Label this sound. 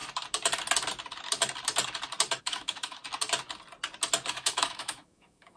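keyboard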